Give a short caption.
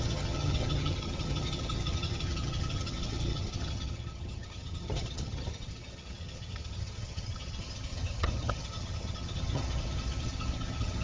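1969 Cadillac de Ville's 472 cubic-inch V8 running with a deep, steady rumble.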